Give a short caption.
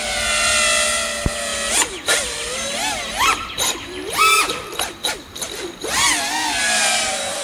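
FPV freestyle quadcopter's four Ethix Stout v3 brushless motors and props whining, the pitch surging up and dropping back again and again with the throttle punches.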